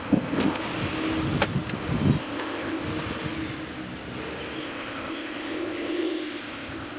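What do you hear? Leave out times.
The electric motor of a portable wheelchair/scooter lifting platform hums steadily in three long stretches with short breaks between them.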